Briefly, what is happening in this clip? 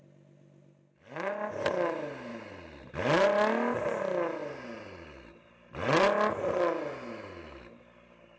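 Nissan GT-R R35's twin-turbo V6 through an aftermarket Bullet Performance exhaust.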